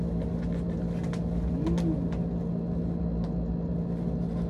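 Plastic parcel wrapping being pulled and torn by hand, giving scattered sharp crackles, over a steady electric hum.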